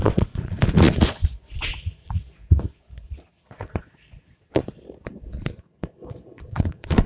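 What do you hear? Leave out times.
Handling noise from a phone being moved about by hand: uneven bursts of rustling with sharp knocks and clicks, broken by short silent gaps.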